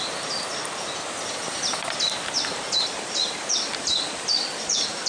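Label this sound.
bird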